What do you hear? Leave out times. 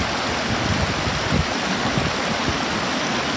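Shallow stream rushing over a flat rock bed.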